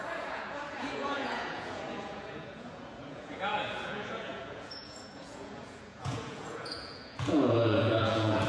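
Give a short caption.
Basketball game in a gym: a ball bouncing on the hardwood court among voices calling out.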